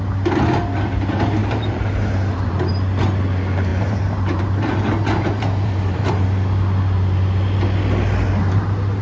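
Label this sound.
excavator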